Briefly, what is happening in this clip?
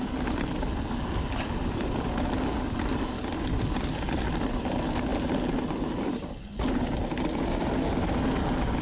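Wind rushing over the camera microphone and the tyres of an Ibis Ripmo AF mountain bike rolling over a dirt singletrack at speed.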